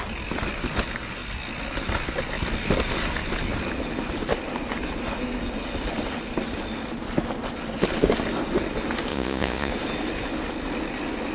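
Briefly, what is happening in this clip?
Mountain bike riding over a rough trail: steady tyre rumble and rattling from the bike, with scattered sharp knocks.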